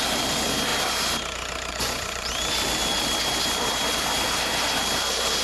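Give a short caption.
Kärcher pressure washer running, its water jet spraying onto a car engine, with a steady high whistle over the noise.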